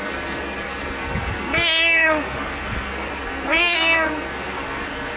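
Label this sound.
cat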